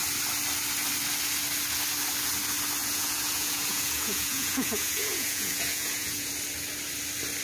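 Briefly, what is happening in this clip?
Steady hiss of running, splashing swimming-pool water.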